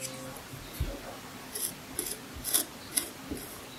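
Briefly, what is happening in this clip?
Pointed wooden modelling tool scraping and incising lines into the surface of a leather-hard clay plate: faint, irregular short scratches, a few at a time, with gaps between.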